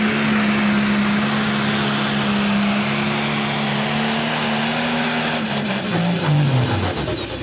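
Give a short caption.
Turbocharged diesel engine of a Pro Stock pulling tractor running flat out under load, with a high, steady turbo whistle.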